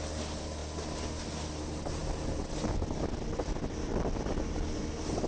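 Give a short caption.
Small motorboat under way: its outboard motor runs with a steady low hum, wind buffets the microphone, and choppy water washes against the metal hull.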